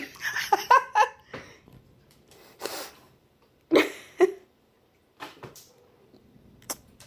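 Shih tzu barking in short, sharp yaps: a quick cluster in the first second or so, then two loud barks about four seconds in. It is demand barking, the dog wanting fruit.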